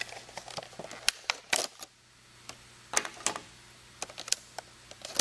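Stiff plastic clamshell packaging crackling and clicking as a handheld scan tool is pulled out of it, with scattered sharp clicks over a steady low hum.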